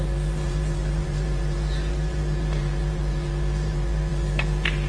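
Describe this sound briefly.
Steady electrical mains hum on the broadcast audio, with faint clicks of snooker balls.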